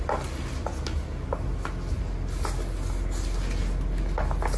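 Footsteps on a tiled shop floor: scattered light, irregular clicks and taps over a low steady hum of the room.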